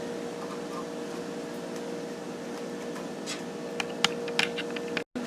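A steady mechanical hum, with a few short sharp metallic clicks in the second half as an opened can of chicken and its peeled-off metal lid are handled.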